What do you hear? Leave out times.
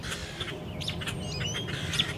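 Small birds chirping over and over in short, high calls, several overlapping, over a steady low hum.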